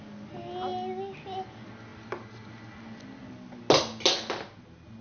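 A toddler's short, quiet vocal sound, then three sharp knocks in quick succession about four seconds in.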